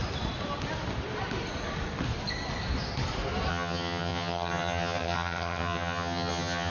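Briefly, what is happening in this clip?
Several basketballs bouncing irregularly on a wooden court, with a steady hubbub of many voices echoing in a large gymnasium.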